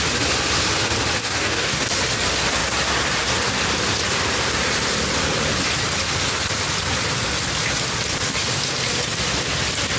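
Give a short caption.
Heavy rain pouring onto a paved street and parked cars, a steady dense hiss of drops.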